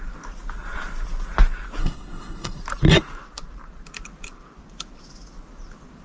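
Clicks and handling noise from an air rifle being raised and aimed, with one sharp, loud knock about two and a half seconds in and scattered small clicks after it.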